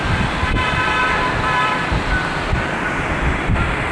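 Chalk writing on a blackboard: a word chalked out with a few short soft knocks of the chalk against the board, over a steady low background rumble.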